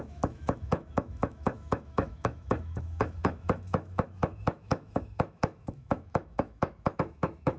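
Large kitchen knife mincing raw rabbit meat on a wooden chopping block: quick, even chopping strokes, about four or five a second, starting a moment in.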